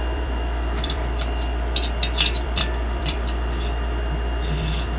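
A few sharp, irregular metallic clicks from a ratcheting wrench on a thread tap chasing the damaged spark plug threads in a VW Beetle cylinder head, over a steady low hum.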